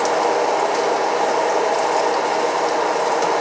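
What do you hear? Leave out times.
Chicken gizzards frying in grease in a skillet: a steady sizzle, with a couple of light clicks from a cooking utensil against the pan.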